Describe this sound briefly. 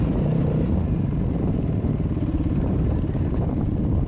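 Yamaha WR250F dirt bike's four-stroke single-cylinder engine running under way, heard close up from the rider's seat.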